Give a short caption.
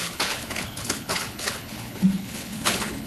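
Bubble wrap crinkling and crackling as it is pulled off an exhaust pipe, with a few sharp clicks scattered through.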